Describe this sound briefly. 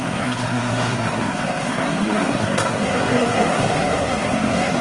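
Balkancar Record MPR-20 off-road utility truck driving along a gravel track, its steady motor hum growing louder as it comes closer.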